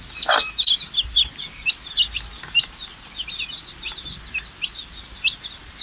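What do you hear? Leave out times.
A brood of young chicks peeping in short high cheeps all the way through, with a hen clucking now and then. A few sharp ticks and some low rumbles break in.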